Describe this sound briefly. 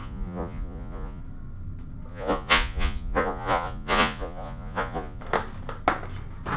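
Handling of an Upper Deck The Cup hockey card box and its metal tin: scattered clicks, taps and knocks of cardboard and tin being handled and set down on a glass counter.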